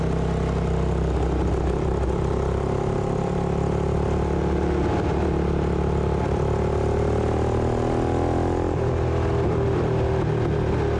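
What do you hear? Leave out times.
Ducati 450 air-cooled single-cylinder bevel-drive four-stroke racing engine heard from on board, running hard with its pitch rising and falling again and again as it revs up and drops back.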